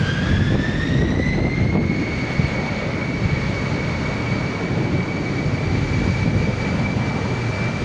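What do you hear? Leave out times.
Embraer regional jet's twin GE CF34 turbofans spooling up to take-off thrust.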